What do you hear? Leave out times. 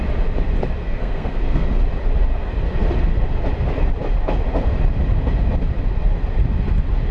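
DEMU train running along the line, heard from on board: a steady rumble of wheels on rail.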